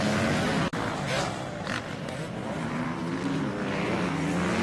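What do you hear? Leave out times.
Several off-road motorcycles racing on a dirt track, their engines revving up and down and overlapping as the riders accelerate out of corners and over jumps.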